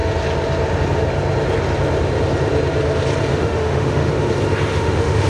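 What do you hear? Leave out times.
A freight train rumbling over a steel trestle.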